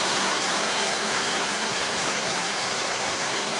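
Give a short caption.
Tractor diesel engine running steadily under load while a tractor-driven puddling harrow churns the flooded paddy's mud and water, a dense steady rushing drone.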